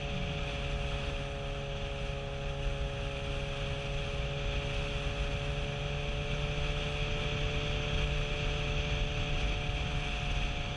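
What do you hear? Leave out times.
Motorcycle engine running at a steady cruising speed, its note holding almost level, under a heavy, even rumble of wind noise on the microphone.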